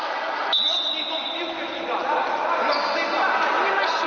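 Echoing hall noise at a youth futsal match: many voices calling and shouting, with the ball thudding on the hard court floor. About a second in, a high steady tone starts and fades out over about two seconds.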